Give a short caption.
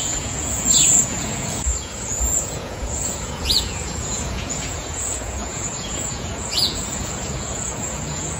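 A flock of cedar waxwings calling: a steady chorus of thin, very high-pitched notes.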